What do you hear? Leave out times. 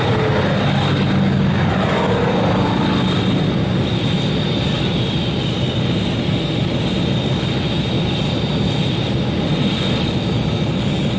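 Military aircraft engines running on an aircraft carrier's flight deck: a steady high whine over a continuous rumble.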